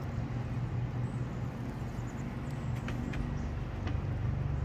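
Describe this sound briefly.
Steady low rumble of background road traffic, with a few faint ticks.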